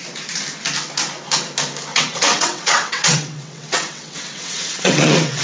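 Clear plastic wrapping crinkling and crackling irregularly as it is cut and pulled off a 3D printer's glass bed, with a louder sound about five seconds in.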